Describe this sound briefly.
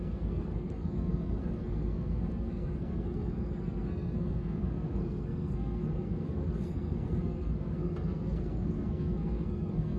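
Cabin noise of an Airbus A320-216 taxiing, heard from a window seat over the wing: its CFM56 engines run at low taxi thrust as a steady rumble with a constant low hum.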